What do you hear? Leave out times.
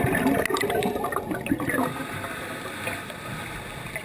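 Scuba diver breathing through a regulator, heard underwater.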